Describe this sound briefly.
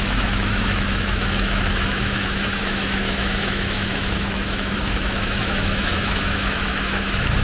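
Traffic on a rain-soaked street.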